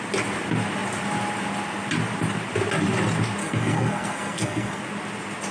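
Small clicks and scrapes of a power supply board and its plug-in wire connectors being worked loose from a set-top box's metal chassis: several sharp clicks, with a short stretch of rustling and scraping about two and a half to three and a half seconds in.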